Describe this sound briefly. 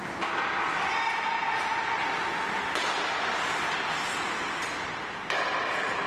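Ice rink ambience during hockey practice drills.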